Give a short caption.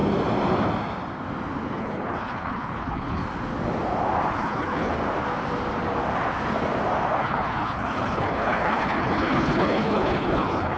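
Motorway traffic: heavy lorries and cars passing one after another, tyre and engine noise swelling and fading as each goes by.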